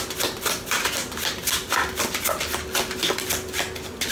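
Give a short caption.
A deck of oracle cards being shuffled overhand by hand.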